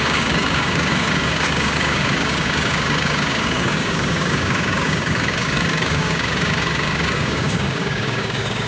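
Diesel engine idling steadily at close range, with a low, even throb.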